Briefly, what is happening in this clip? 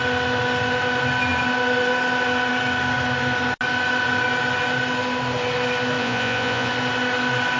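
CNC router spindle running at a steady pitch, a whine of several steady tones, as it mills a wooden blank turning on the rotary axis, over a low rumble of the cut.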